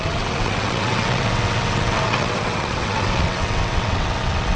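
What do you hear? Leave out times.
John Deere tractor's diesel engine working hard under load, its pitch rising and falling several times as it pulls a trailer loaded with a road roller through soft sand, the wheels dug in.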